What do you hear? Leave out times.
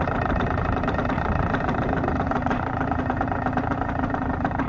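Paramotor engine idling steadily.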